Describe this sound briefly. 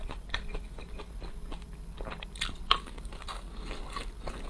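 A person biting and chewing crispy, crumb-coated fried food.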